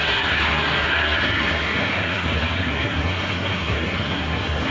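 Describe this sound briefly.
Passenger coaches of a departing express train rolling past the platform.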